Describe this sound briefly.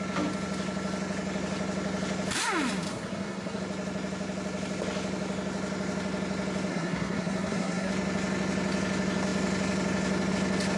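Pneumatic ratchet giving several short bursts as it undoes the clutch pressure plate bolts.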